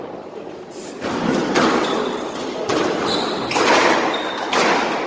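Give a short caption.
Squash ball being struck by rackets and hitting the court walls: a run of sharp thuds that ring on in the hall.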